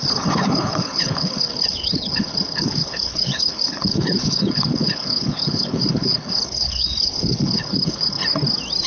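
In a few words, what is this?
insect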